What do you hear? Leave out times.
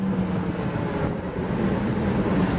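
Vehicle engine running with road noise during a drive, as a steady hum under a wide hiss, with wind rushing across the microphone.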